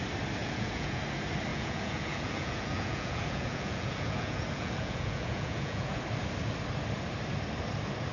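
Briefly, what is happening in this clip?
Steady low rumble of boat engines with water churning and wind on the microphone, as large motor yachts pass close by.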